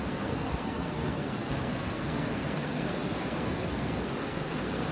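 Steady rushing noise of wind on the microphone mixed with street traffic, with no distinct events standing out.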